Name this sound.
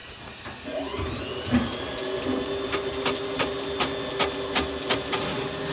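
drain cleaning machine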